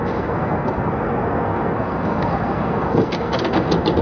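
Steady low outdoor noise with no clear source, joined in the last second or so by a few short, sharp clicks and rattles.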